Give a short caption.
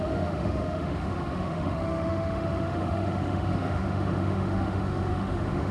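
Keihan 6000 series electric train running, heard from inside the car: a steady rumble of wheels on rail under the whine of the traction motors.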